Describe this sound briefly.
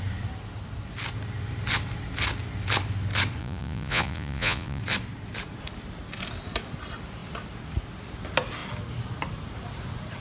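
Large kitchen knife chopping vegetables (onion) on a thick round wooden chopping board: sharp knocks of the blade on the wood in runs, some slow and some quick.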